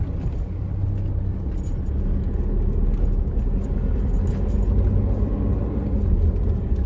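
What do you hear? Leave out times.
Cabin noise of a vehicle driving over a rough dirt track: a steady low rumble of engine and tyres, with light jingling and rattling of loose things inside the cabin.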